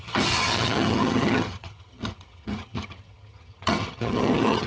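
Metal spoon stirring and scraping chicken and cauliflower through masala in a metal pan, in several strokes with short pauses between.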